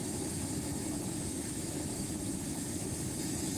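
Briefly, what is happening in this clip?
Burner running steadily under a steel pan, heating panned gold concentrates to roast off the sulfur.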